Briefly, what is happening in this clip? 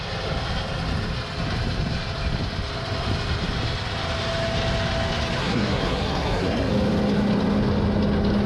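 Heavy farm harvest machinery running steadily, with a loud mechanical din.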